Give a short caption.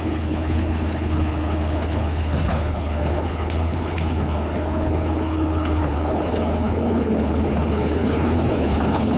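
Forest harvester running steadily, with hydraulic whine as the LogMax 6000B head grips and feeds the stem.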